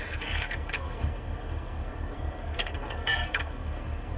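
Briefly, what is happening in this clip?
Metal clinks and knocks as steel pressing tools, long bolts with pipe sleeves, are unscrewed and lifted off a cylinder block.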